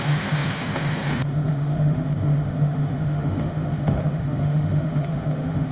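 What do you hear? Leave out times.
Vegetables sizzling in hot oil in an iron kadai.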